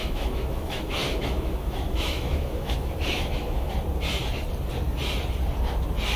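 Pit bull-type dog panting in a steady rhythm of about two breaths a second, over a steady low rumble.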